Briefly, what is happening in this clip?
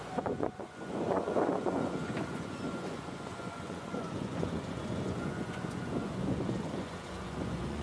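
Propane-powered Yale Veracitor 60VX forklift engine running as the truck drives and manoeuvres, its pitch rising and falling with the throttle.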